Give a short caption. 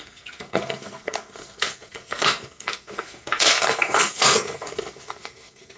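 Clear plastic packaging tray crinkling and clicking in irregular snaps as an action figure's display stand and card are worked out of it.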